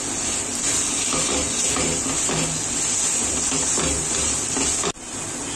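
Silicone spatula stirring and scraping a thick, sticky palm-fruit fudge mixture around a nonstick frying pan in repeated strokes, over a faint steady sizzle of ghee on low heat.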